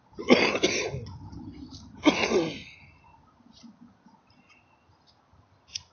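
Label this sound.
cough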